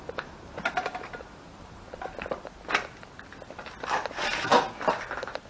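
Footsteps crunching and scraping over debris and rubbish on a hard floor, with irregular clinks, loudest in a cluster about four and a half seconds in.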